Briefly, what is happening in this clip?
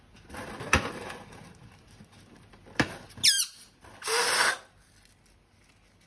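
Hands rubbing and squeezing an inflated latex balloon, the rubber squeaking and creaking, with a couple of sharp clicks.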